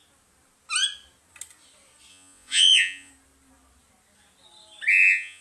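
Caged kepodang timur, an oriole, giving three short, loud calls about two seconds apart.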